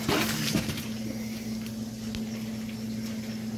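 A few sharp clicks and knocks, as of small metal parts being handled, over a steady low hum; the crispest one comes about two seconds in.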